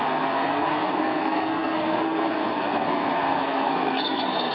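Lifted Nissan 4x4's engine running under load as it drives through shallow water, with the splash of water around the tyres. A brief high wavering whistle sounds near the end.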